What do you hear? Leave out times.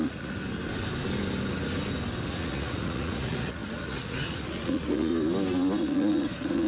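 Small Yamaha two-stroke dirt bike engine, heard up close from the handlebars, revving up and falling back again and again as it is ridden around a motocross track, with other small dirt bikes running alongside.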